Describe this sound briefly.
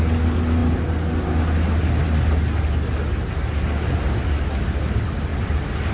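Motorboat engine running with a steady low hum, over wake waves washing in against the shore.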